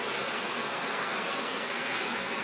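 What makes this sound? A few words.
gas torch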